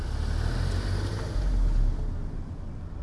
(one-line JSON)
{"title": "Autumn Drive, Teams, Gateshead, UK - Autumn Drive", "date": "2016-08-14 17:30:00", "description": "Heard then spotted pair of finches in a tree, possibly Gold Finches. Quickly grabbed recorder out of pocket and put wind sock on. You can just about make them out amongst sound of children playing and shouting. Sounds also include people laughing, cyclist riding past, car driving and other birds over the river. Recorded on Sony PCM-M10.", "latitude": "54.96", "longitude": "-1.63", "altitude": "4", "timezone": "Europe/London"}